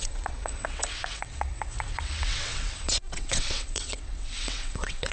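Hairbrush bristles dragged through hair close to a headset microphone. It starts as a quick run of about a dozen light ticks, then turns into scratchy rustling strokes with a few sharper clicks.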